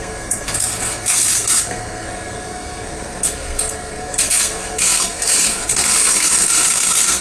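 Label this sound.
welder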